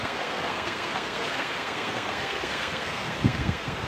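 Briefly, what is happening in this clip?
Shallow mountain stream rushing over rock toward a waterfall's edge: a steady, even water noise.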